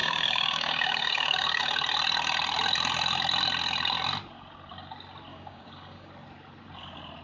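Minneapolis-Moline U tractor's four-cylinder engine running hard, pulling a weight sled, then cut back suddenly to a much quieter idle a little past halfway as the pull is stopped.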